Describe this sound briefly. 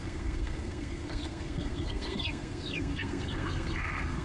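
Chicks peeping: many short, high peeps, each falling in pitch, several birds at once, over a low steady hum.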